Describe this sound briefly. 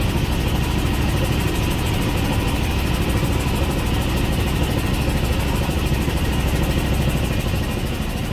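Helicopter in flight heard from inside the cabin: a steady rotor and turbine drone with a thin, steady whine over it.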